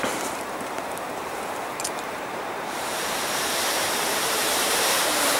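Long breaths blown into a smoking dry-grass tinder bundle to bring a friction-fire ember to flame, heard as a rushing, breathy hiss that swells for the longest blow in the second half. The dry grass rustles, with two small clicks near the start and about one and a half seconds in.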